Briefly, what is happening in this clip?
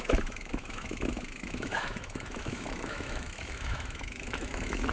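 Mountain bike riding down a dirt trail: the tyres rumble over the ground, and the bike rattles and jolts with occasional sharp knocks.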